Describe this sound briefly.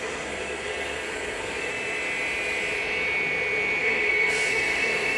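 Saw-blade head on a CNC router's spindle cutting a fibreboard sheet: a steady high whine from the spinning blade and spindle over cutting noise.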